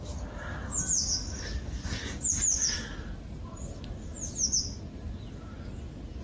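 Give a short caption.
A small songbird calling.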